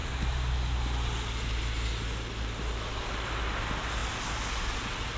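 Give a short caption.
City traffic on wet roads.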